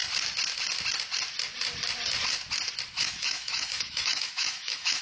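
A fast, unbroken run of sharp clicks, about seven or eight a second.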